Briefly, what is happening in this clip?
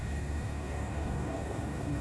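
Helicopter turbine engine and rotor heard from inside the cabin, running with a steady low rumble and whine.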